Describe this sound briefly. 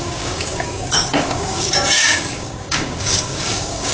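Metal spatula scraping and pressing a ragi chapathi against a hot dosa tawa, over a light sizzle.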